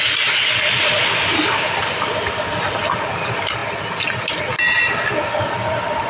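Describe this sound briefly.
Boiled kidney beans and their cooking water poured into a steel pan of hot fried masala, hissing and sizzling as the liquid hits.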